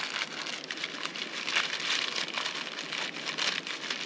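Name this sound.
tinder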